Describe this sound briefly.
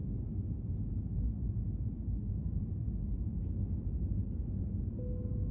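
Airbus A319 takeoff heard from inside the passenger cabin: a steady, loud low rumble of the jet engines at takeoff power and the roll along the runway, through rotation and lift-off.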